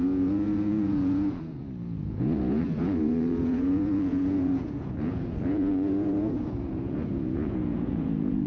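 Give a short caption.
Yamaha YZ250F four-stroke single-cylinder motocross bike ridden hard, heard from the rider's helmet camera.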